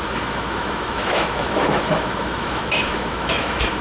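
A handful of soft knocks and rustles from handling, as a black padded fabric gig bag is picked up and lifted, over quiet room tone.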